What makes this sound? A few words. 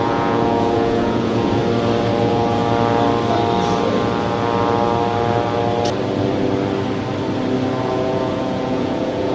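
drone hum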